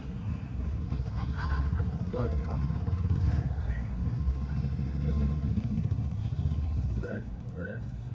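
A loud, uneven low rumble, with people's short calls and shouts breaking in over it at intervals.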